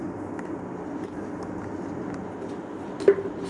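Handling of a PVC pipe and its wires on a tabletop: a few faint clicks and one sharp knock a little before the end, over a steady background hum.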